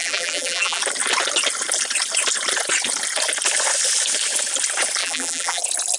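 Water from a garden hose pouring and trickling into a shallow tarpaulin pond liner as it fills, a busy patter of small splashes, with bare feet stepping through the water.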